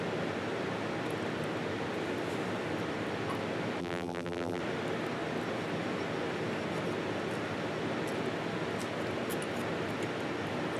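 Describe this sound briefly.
Steady background noise, an even hiss at a moderate level.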